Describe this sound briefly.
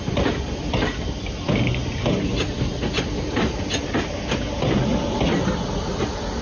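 Train running along the track.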